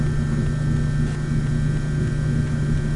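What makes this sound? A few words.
hum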